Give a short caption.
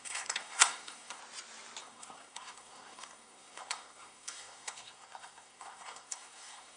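Irregular small metallic clicks, ticks and scrapes from a hand driver and bolt being worked into a metal steering-damper bracket as a 5 mm bolt is fixed in place.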